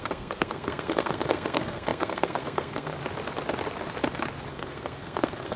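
Steak sizzling and spitting in a hot pan on a small wood-burning firebox stove: a dense, continuous crackle, thickest a second or two after the meat is laid in the pan.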